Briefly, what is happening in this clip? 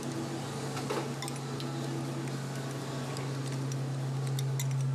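Irregular metal clicks and clinks from a ratchet wrench working a tight bolt on an engine.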